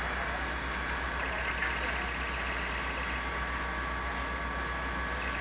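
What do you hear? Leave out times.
Fire engine's engine and water pump running steadily, pumping water through hoses to the jets being sprayed, with a steady low hum and hiss throughout.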